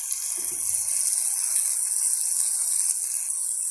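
Tomato-onion masala frying in oil in a metal kadai, giving a steady, even, high-pitched sizzle.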